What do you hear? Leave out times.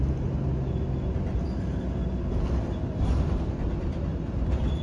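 Cabin noise of a 2008 New Flyer D40LF diesel city bus under way.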